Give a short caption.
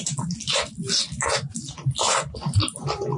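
Close-miked eating sounds: wet chewing, lip smacks and sucking as chicken curry and rice are eaten by hand. They come as many short irregular clicks.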